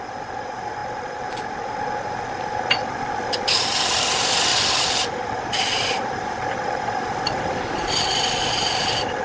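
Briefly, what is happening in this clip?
Electric wood lathe running with a steady hum while a hand-held gouge cuts into a spinning wooden vase blank, throwing off shavings. The cutting comes as a hissing, rasping scrape in several spells, with quieter stretches of just the motor in between.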